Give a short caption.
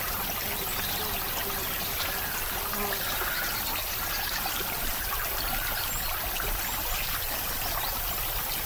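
Running water trickling steadily.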